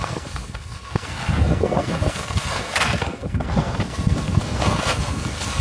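Wind rushing over a phone microphone while skiing downhill: a steady low rumble, with skis scraping over hard, icy snow in short streaks, one clear just after two and a half seconds in.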